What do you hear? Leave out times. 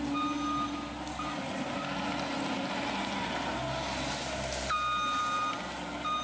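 Diesel engine of a compact track loader running steadily under load as it works a grapple.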